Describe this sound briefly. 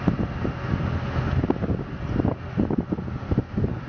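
Ultra Heavy-Lift Amphibious Connector prototype crawling on its tracks of big flotation pads.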